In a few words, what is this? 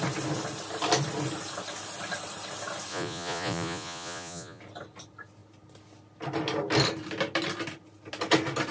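faucet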